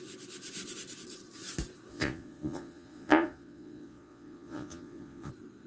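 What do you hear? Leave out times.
Salt being shaken out of a container onto onion halves in a ceramic bowl.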